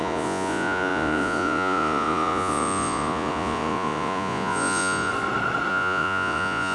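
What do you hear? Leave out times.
New York City subway train running in an underground station, its steel wheels squealing on the rails over a steady rumble. The squeal comes in long high tones that slide down in pitch.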